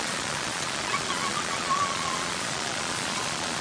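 Steady rush of a waterfall and its stream cascading over rock.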